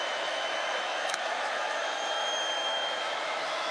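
Steady crowd noise from a football stadium, an even mass of many voices, with a thin high tone held through most of it.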